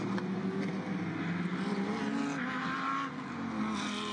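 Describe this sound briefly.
GT3 race car engines running hard as several cars pass through a corner in a line, their pitch sweeping up and down again and again as they brake, downshift and accelerate away.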